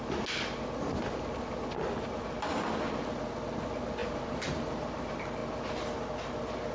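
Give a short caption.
Felt-tip marker drawing on flip-chart paper.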